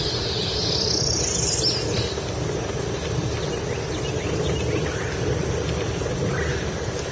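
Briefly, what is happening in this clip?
Outdoor ambience: a steady low rumble and hum.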